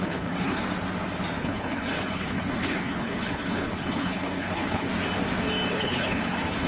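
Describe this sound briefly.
Heavy diesel machinery running.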